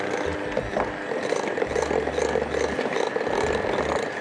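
Electric hand mixer running with a steady motor whine, its twin beaters churning cookie dough in a glass bowl.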